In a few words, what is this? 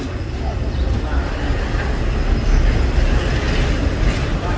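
traffic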